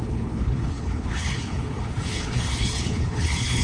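A steady, annoying low mechanical rumble in the background, with faint swells of hiss above it.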